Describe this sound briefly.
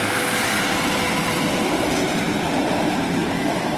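A yellow overhead-line maintenance railcar running past on the tracks.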